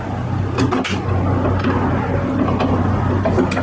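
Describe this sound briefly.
A steel G-clamp's threaded screw being turned by hand to back it off a scooter tire's sidewall, with scattered metallic clicks and scrapes, releasing the clamp used to break the tire bead.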